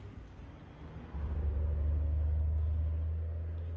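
A low, steady rumble that grows louder about a second in and holds there.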